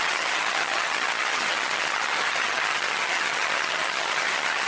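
Large theatre audience applauding an aria: dense, steady clapping.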